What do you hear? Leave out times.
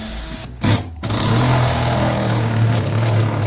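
Cordless drill spinning a socket to back out a school-bus seat-mount bolt, run in bursts.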